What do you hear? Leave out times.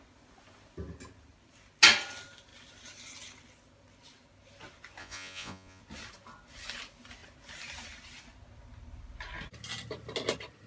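Scattered metallic clinks and knocks as a chrome ladder-style towel radiator is handled and fitted onto its wall brackets.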